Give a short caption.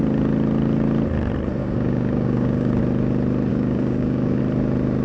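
Triumph Scrambler 1200 XC's 1200 cc parallel-twin engine under way, its note climbing slowly as the bike accelerates.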